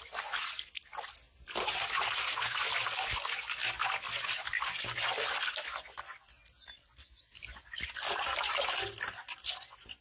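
Freshly caught fish, a catfish among them, thrashing and splashing in shallow water in a metal basin. There is a long spell of splashing from about one and a half seconds in and a shorter one near the end.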